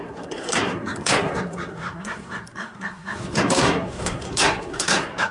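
Metal hasp and sliding bolt of a sheet-metal door clanking as it is unlatched, then the door scraping open, with ducks quacking in the pen.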